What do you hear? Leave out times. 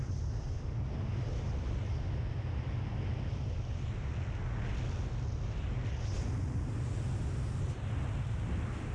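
Loud wind noise buffeting the camera's microphone during a descent under an open parachute, a constant low rumble with brief lulls now and then.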